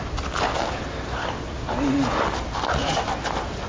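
A pit bull-type dog's paws landing and scuffing on snow-covered ground as it leaps for a towel and tugs at it, with scattered soft knocks and a brief low voice sound about two seconds in.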